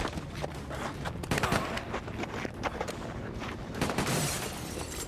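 Handgun gunfire in a shootout: many sharp shots close together over the first two seconds, then scattered shots, with a longer noisy burst about four seconds in.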